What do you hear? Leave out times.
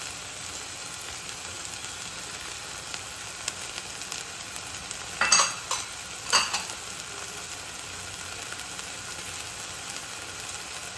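Chopped onion and tomato masala frying in a stainless steel pan with a steady sizzle.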